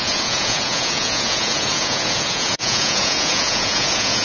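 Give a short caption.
Waterfall pouring, a loud, steady rush of falling water heard up close.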